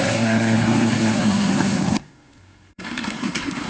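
1985 Pontiac 6000's engine running steadily as the car drives close by, cutting off abruptly about two seconds in. After a short near-silent gap, a quieter, rougher running noise follows.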